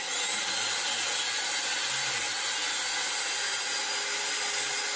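Electric angle grinder with a cut-off disc grinding into a stainless steel bolt held in a vise. The grinding noise is loud and steady for about five seconds. Near the end a sharp knock comes as the disc leaves the bolt, and the motor's whine starts to fall as it winds down.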